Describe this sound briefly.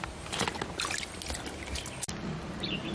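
Loose pearls being handled in an opened pearl mussel shell: scattered light clicks of pearls against each other and the shell, over a faint trickle of water.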